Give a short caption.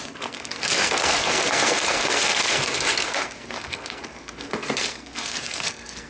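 Plastic packaging crinkling and rustling as it is handled, in irregular bursts, with a few sharp clicks and taps.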